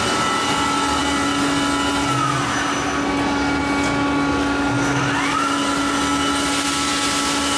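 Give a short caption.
Okuma LB15 CNC lathe running under power: a steady machine hum.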